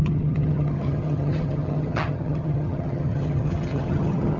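Steady low rumble of an airliner's engines and airflow, heard inside the passenger cabin, with a few light clicks.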